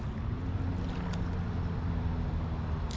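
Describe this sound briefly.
Steady rumble of highway traffic.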